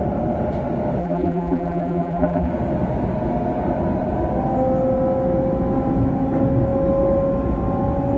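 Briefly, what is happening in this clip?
Whine of a Waratah A set's Hitachi IGBT-VVVF inverter and traction motors, heard from inside the carriage as the train pulls out of the station, several steady tones over the rumble of the wheels on the track.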